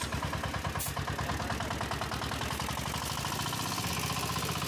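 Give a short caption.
Motorcycle tyre being inflated at an air station: the air compressor runs with a fast pulsing beat while air goes through the hose chuck into the tyre.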